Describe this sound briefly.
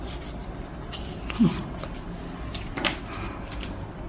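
Tarot cards being handled and laid down on a wooden table: soft slides, taps and rustles of card stock, over a low steady hum.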